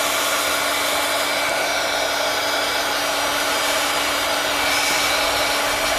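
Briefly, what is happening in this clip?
Handheld heat gun blowing steadily with a constant motor hum while it shrinks a plastic shrink band onto a bar of soap.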